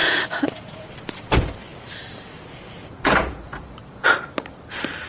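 Car door handling: a few dull thuds, the loudest about three seconds in, with softer rustling between them.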